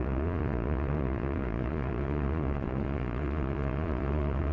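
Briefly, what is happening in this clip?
Case CVX 1135 tractor's diesel engine running steadily in the field, with a low drone and a thin steady whine above it.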